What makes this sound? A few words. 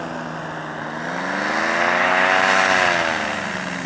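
powered parachute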